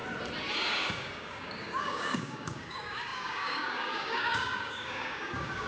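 Volleyball rally in a gym: several sharp smacks of the ball on players' arms and hands, heard against players' calls and crowd voices echoing in the hall.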